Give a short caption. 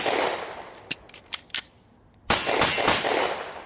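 Semi-automatic pistol fired in two rapid strings of about five shots each.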